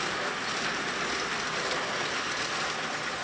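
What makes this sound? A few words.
toy train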